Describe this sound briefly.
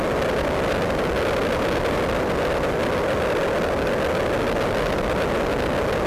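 Kolb Mark III ultralight's engine running loud and steady at takeoff power through the takeoff roll, lift-off and climb-out, with airflow buffeting the camera's microphone.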